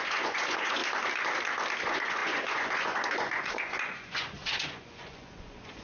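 Audience applauding after a lecture, dying away about four and a half seconds in.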